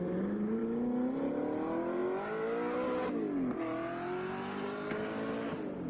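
An engine accelerating hard through the gears: its pitch climbs steadily, drops sharply just under three and a half seconds in as at a gear change, then climbs again and drops near the end.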